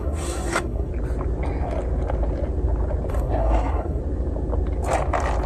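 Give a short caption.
Steady low rumble inside a car, with a few faint clicks, scrapes and rustles as a plastic drink cup and its straw are handled and sipped from.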